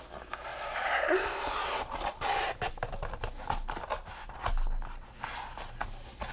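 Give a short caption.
Cardboard packaging being handled: a small box is opened and a black felt-covered case slid out and unfolded.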